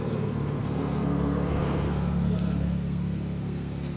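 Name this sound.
car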